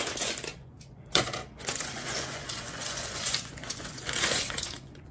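Plastic snack bag of rice crackers crinkling as it is snipped open and the crackers are shaken out into a bowl of popcorn.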